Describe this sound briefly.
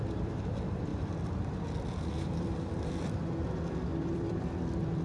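Steady outdoor city ambience, mostly the even rumble of distant road traffic.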